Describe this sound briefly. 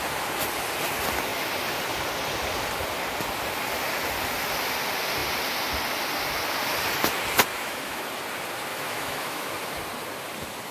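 Steady rushing of water.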